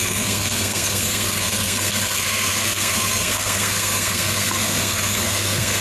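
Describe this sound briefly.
Raw chicken pieces frying with a steady sizzle in hot oil in a pot, with frequent clacks and scrapes of a spoon and spatula stirring them against the pot.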